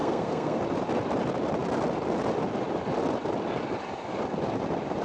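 Steam-hauled train running at speed, heard from a carriage window: a steady, loud blend of wheel and rail noise, rushing air and the exhaust of the LNER A4 Pacific 60009 Union of South Africa working hard at the head of the train.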